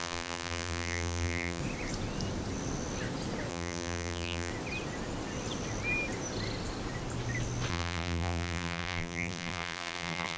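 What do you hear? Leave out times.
Steady rain falling, giving way to outdoor ambience with birds chirping.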